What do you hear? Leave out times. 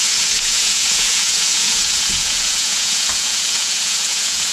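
Leftover moose meat sizzling steadily as it fries in a skillet, with a few scattered clicks.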